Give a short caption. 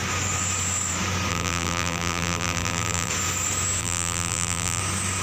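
Truck engine running at a steady cruise with road and wind noise, heard from inside the cab.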